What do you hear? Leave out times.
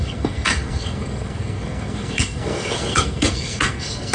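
Cleaver chopping beef on a wooden chopping block in sharp, irregular chops.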